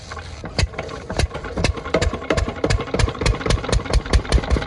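Fieldmarshal Lister-type single-cylinder diesel engine catching after a rope-pull start, cold after standing a long time. The first firing strokes come about a second in, slow and uneven, then quicken into a steady chugging of about five beats a second.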